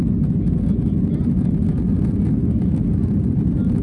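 Cabin noise of a Boeing 737-900ER climbing after takeoff: a loud, steady, deep rumble of its CFM56-7B turbofan engines and the airflow, heard from a window seat over the wing.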